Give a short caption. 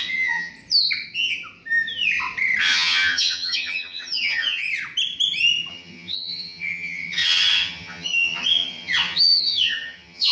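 Several caged chopi blackbirds (pássaro-preto, Gnorimopsar chopi) singing and calling together.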